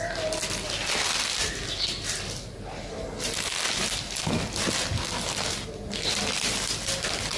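Tana silk Paithani saree rustling in several bursts as it is unfolded and spread out by hand, loudest about three and a half seconds in when the cloth is flipped over.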